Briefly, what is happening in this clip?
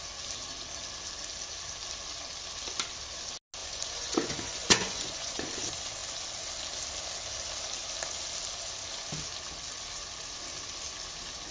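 Steady sizzling hiss of spiced ingredients cooking in a clay pot on a gas stove, with a few short knocks.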